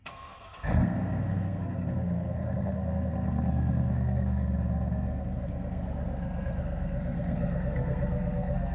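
Chevrolet Silverado pickup's engine remote-started, breathing through dual Flowmaster Series 10 mufflers. The starter cranks briefly about half a second in, then the engine catches with a flare and settles into a steady fast idle. The idle drops a little about five and a half seconds in.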